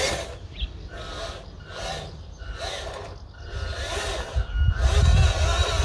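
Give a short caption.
Electric drive motor and gearbox of a radio-controlled model truck whining in repeated stop-start bursts as the throttle is worked.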